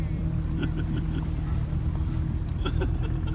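Motorboat engine running steadily at speed with a constant low hum while pulling a towable tube.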